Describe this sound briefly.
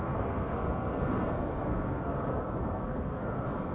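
Ocean surf breaking and foaming over shoreline rocks, a steady loud rush with heavy wind rumble on the action camera's microphone.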